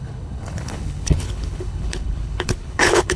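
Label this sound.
knife on can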